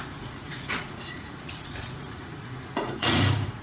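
A few faint taps, then a glass plate set down over a non-stick frying pan with one sharp clink about three seconds in that rings briefly.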